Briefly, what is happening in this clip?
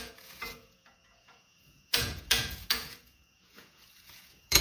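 Hammer striking a screwdriver or chisel to drive copper bars out of a heavy welder-generator armature.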